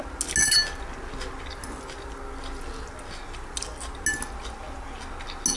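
A metal fork clinking on a plate three times, each a short ringing tick: about half a second in, just past four seconds, and near the end. Faint chewing runs between the clinks.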